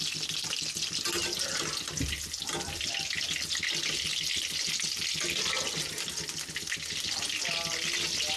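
Paneer pieces sizzling in hot oil in a kadhai, a steady hiss of shallow frying, with a few clicks and scrapes of a steel spatula against the pan and a steel plate as the pieces are lifted out.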